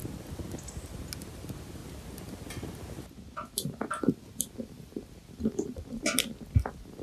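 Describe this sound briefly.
Wood fire burning in a small folding hobo stove, crackling and popping.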